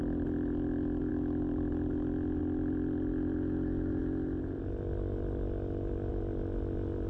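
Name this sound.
motorcycle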